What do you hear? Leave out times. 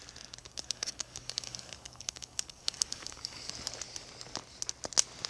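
Small pellet fire in a camp stove crackling, with many irregular sharp pops and clicks.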